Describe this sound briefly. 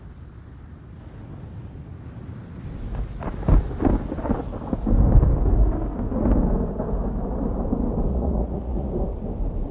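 Thunder over rain.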